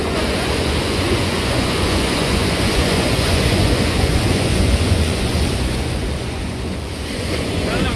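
Ocean surf washing and breaking against a rocky shore, with wind buffeting the microphone. It swells a little midway and eases off near the end.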